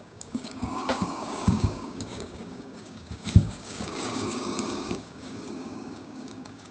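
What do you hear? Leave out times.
A few faint sharp clicks and soft handling noise as a plastic cover is fitted onto the back of a Daiwa BG 3500 spinning reel.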